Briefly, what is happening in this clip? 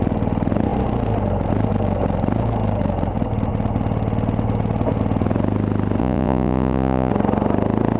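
Motorcycle engine running while riding at low road speed, heard from on the bike; its pitch rises and falls a few times as the throttle changes.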